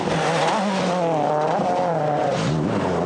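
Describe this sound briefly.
Rally car engines revving hard and accelerating, the pitch climbing and falling back again and again through the gear changes, with several cars heard in turn, among them a Škoda Fabia WRC and a Peugeot 205 Turbo 16.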